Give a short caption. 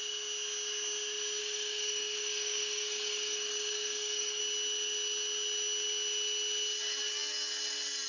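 Milwaukee 2522-20 M12 Fuel 3-inch cordless cutoff saw running at a steady high whine, with the grinding of its wheel cutting into ceramic tile in two long passes, while the compact vacuum draws dust through the hose on its shroud.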